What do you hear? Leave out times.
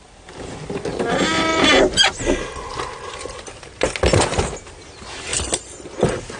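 A backpack is handled and loaded into a car's rear cargo area.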